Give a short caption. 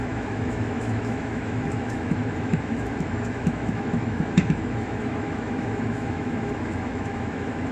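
Flaked canned tuna frying dry in a hot nonstick pan, stirred and broken up with a spatula, with a few light taps of the spatula on the pan, over a steady low rushing noise.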